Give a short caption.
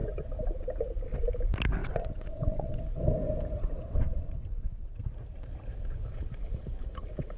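Muffled underwater rumble and water movement picked up by a camera held under the surface, with a few knocks.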